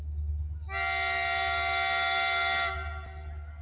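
Air horn of an EMD J-26CW/AC diesel locomotive sounding one steady multi-tone blast of about two seconds, beginning about a second in, over a steady low rumble.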